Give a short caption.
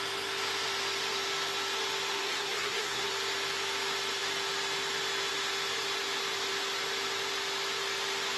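Homemade CNC router's spindle motor running steadily with one held tone while its bit carves a board, together with the rushing of the dust-extraction vacuum drawing through the hose at the bit.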